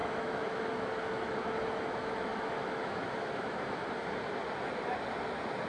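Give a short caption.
Steady rushing noise of an electric locomotive's cooling blowers as it stands with the crew boarding, with a faint steady hum tone running through it.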